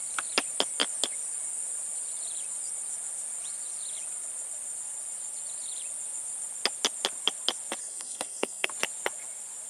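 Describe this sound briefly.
Steady high-pitched insect chorus, typical of crickets, over a swamp.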